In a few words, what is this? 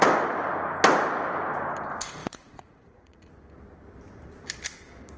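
pistol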